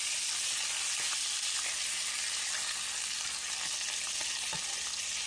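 Smoked pork jowl bacon sizzling in a frying pan over medium-low heat as its fat renders, a steady hiss with scattered small pops and one sharper pop about four and a half seconds in.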